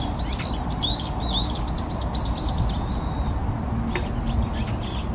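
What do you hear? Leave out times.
Small birds chirping: many short, high calls in quick runs scattered throughout, over a steady low background noise.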